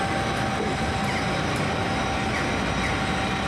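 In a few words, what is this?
diesel locomotive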